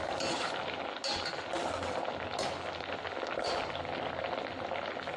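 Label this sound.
stirring pot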